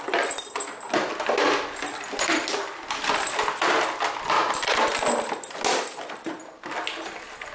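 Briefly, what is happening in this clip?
A dog pushing and biting at an empty clear plastic bottle with popcorn inside.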